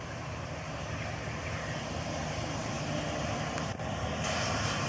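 Jet engines of a Boeing 737-900ER (CFM56-7B turbofans) running at low power as the airliner taxis along the runway, a steady rumble that grows slowly louder as it approaches.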